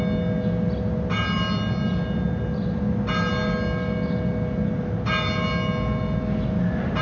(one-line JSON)
{"title": "paris, chapelle sainte-marie, clock bell", "date": "2009-12-12 12:57:00", "description": "the hour clock of the church, recorded on the street. In the background a sonoric constant traffic noise\ninternational cityscapes - social ambiences and topographic field recordings", "latitude": "48.86", "longitude": "2.36", "altitude": "44", "timezone": "Europe/Berlin"}